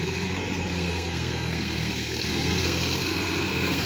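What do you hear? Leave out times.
Sonalika DI 50 RX tractor's diesel engine running steadily under load, pulling a rotary implement through wet paddy-field mud.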